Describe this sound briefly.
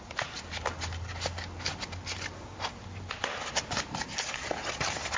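Foam insert and plastic tweeter pod handled and fitted together by hand.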